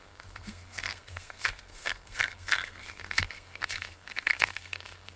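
Quick, irregular scratchy rustling of a rubber cat grooming brush worked through a cat's coat and handled to clear the shed fur.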